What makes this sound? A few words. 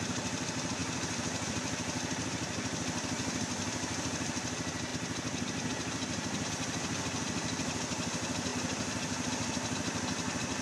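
ATV engine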